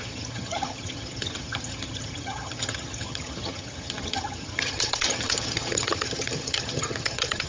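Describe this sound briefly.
Wood fire crackling under a cast-iron skillet, with sharp irregular pops.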